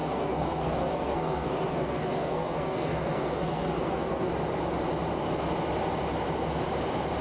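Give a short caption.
Onboard running noise of a Class 150 diesel multiple unit at steady speed.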